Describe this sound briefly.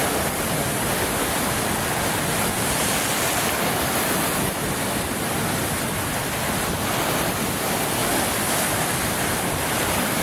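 Lake Superior waves breaking and washing over a rocky shoreline in a steady rush of surf, with wind buffeting the microphone.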